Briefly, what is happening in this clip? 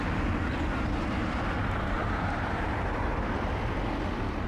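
Four jet engines of a departing Boeing 747-400 at takeoff thrust: a deep, rumbling jet noise that slowly fades as the airliner climbs away.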